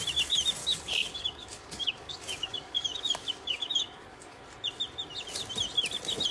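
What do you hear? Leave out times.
Young chicks peeping.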